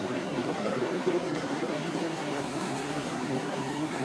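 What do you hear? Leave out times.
A pack of dirt-track stock cars racing, their engines running hard together in a loud, steady drone.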